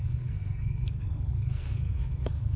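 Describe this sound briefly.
Forest ambience: insects keep up a steady high-pitched drone over a low rumble.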